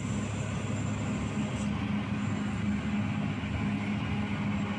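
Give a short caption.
Loaded heavy diesel truck pulling up a steep grade, its engine running steadily under load and growing louder as it approaches and comes alongside.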